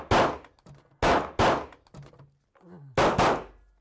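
Pistol fired in quick pairs of shots: six shots in three double-taps, each shot followed by a short echo off the walls of an indoor range.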